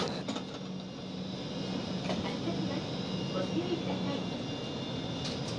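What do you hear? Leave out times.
City bus running along the road, heard from inside at the front: a steady engine hum with road noise.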